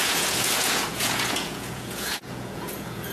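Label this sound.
plastic bag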